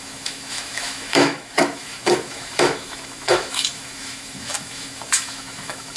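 A run of five sharp knocks about two a second, each dying away quickly, then one lighter knock later on.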